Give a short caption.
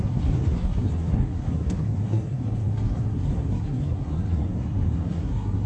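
MAN lorry's diesel engine and road noise heard from inside the cab while driving, a steady low drone that steps up and down in pitch a few times. A few light clicks are scattered through it.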